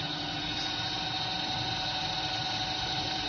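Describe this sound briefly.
Carrier roller double-head automatic boring machine running, its electric spindle motors giving a steady machine hum with a constant whine.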